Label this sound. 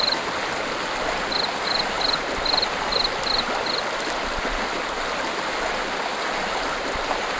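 stream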